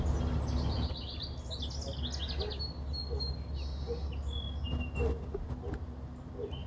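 Small birds chirping faintly: a quick run of high chirps, then a few short whistled notes, one of them falling in pitch, over a steady low rumble.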